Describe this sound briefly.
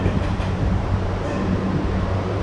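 Eatery room tone: a steady low hum of running fans and appliances over background noise.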